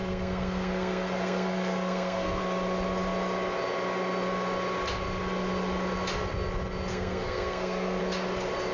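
Steady low machine hum of a large rubber-tyred girder transporter carrying a full-span concrete box girder, with a few light clicks in the second half.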